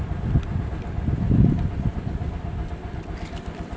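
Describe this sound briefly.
A small engine runs steadily in the background throughout.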